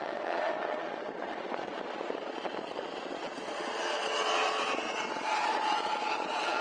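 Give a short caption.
Propeller aircraft engine droning steadily, its pitch drifting slightly up and down.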